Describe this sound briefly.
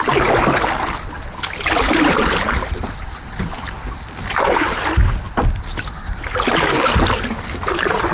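Kayak paddle strokes.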